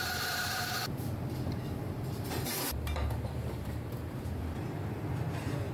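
Espresso grinder running, dosing coffee into a portafilter, cutting off about a second in. About three seconds in comes a short knock, then the espresso machine's pump hums low and steady as the shot pours.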